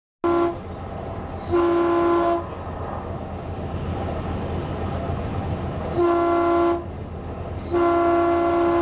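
Light rail train running along the track, its horn sounding four blasts over the rolling noise. First a short blast and a longer one, then about four seconds later two longer ones.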